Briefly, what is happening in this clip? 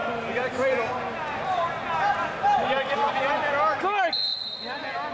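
Babble of many voices echoing in a large arena hall, with no single clear speaker. About nine short high-pitched tones come and go at irregular moments.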